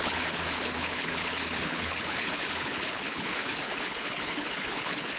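Small meltwater stream running over stones and gravel, a steady rush of water that drops a little in level about half a second in.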